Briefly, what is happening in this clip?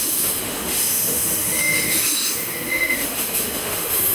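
Autorack freight cars rolling past with a steady rumble of wheels on rail. High-pitched wheel squeals come and go throughout.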